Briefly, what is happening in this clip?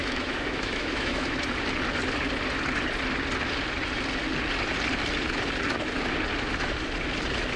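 Mountain bike tyres rolling over a gravel dirt track, with wind buffeting the handlebar-level camera microphone.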